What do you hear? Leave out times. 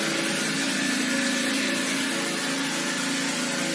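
Motor of a vacuum steam-ironing table and boiler unit running steadily: an even hum under a broad hiss.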